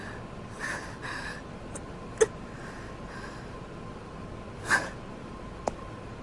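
A woman's soft, strained breathing, a few breaths and one sharper intake, over a faint steady hum, with a few light clicks.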